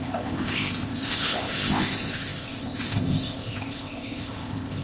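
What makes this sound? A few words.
cast net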